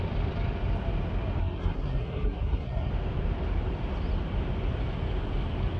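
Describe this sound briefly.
Harbour tug's diesel engines running with a steady deep rumble as the tug pushes against a large container ship's hull.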